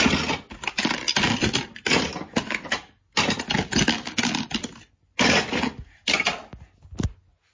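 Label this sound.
toy bricks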